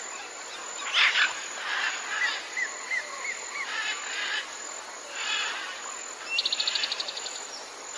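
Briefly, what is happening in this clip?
Small birds chirping and calling over a steady background hiss: short sharp chirps, down-slurred whistles and a brief buzzy trill.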